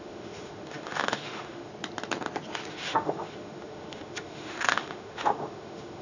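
Pages of a large photo book being turned by hand, a handful of short papery rustles and swishes.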